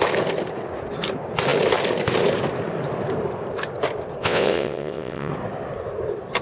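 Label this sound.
gunshot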